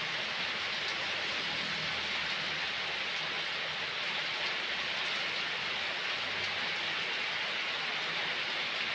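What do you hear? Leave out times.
Heavy rain falling steadily and splashing onto wet, puddled ground.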